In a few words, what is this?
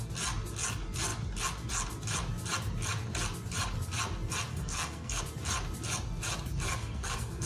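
ratchet wrench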